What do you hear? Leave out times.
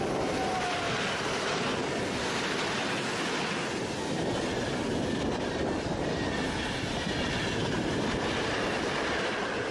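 Passenger express hauled by an EU44 Husarz (Siemens Taurus) electric locomotive passing close at speed.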